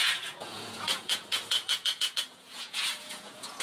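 Hammer tapping on galvanized sheet metal: a quick run of about seven sharp, ringing metallic strikes about a second in, after some clattering of the metal.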